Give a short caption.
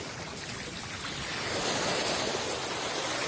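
Small waves washing up on a sandy beach.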